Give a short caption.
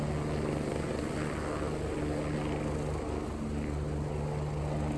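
Air ambulance helicopter lifting off and climbing away overhead.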